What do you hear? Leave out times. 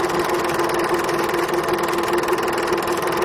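A motor running steadily, an even mechanical drone that holds the same pitch throughout.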